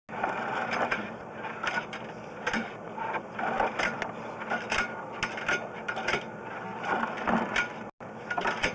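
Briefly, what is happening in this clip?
Irregular clicking and knocking from a sewer inspection camera being pushed along a sewer line on its push cable, over a steady low hum.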